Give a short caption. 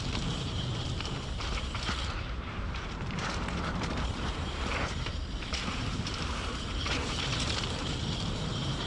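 Mountain bike ridden fast down a dirt forest trail: wind buffeting the camera's microphone with a heavy rumble, tyres rolling over dirt, and the bike rattling and knocking over bumps.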